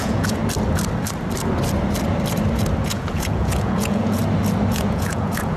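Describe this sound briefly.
Knife blade scraping the scales off a gutted snapper.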